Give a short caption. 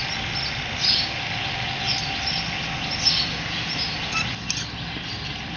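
Small birds chirping in short, repeated high calls in irregular clusters, over a steady faint hum.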